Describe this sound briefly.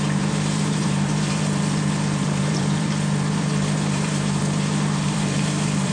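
Aquarium pump running: a steady low hum with a faint, even watery hiss over it.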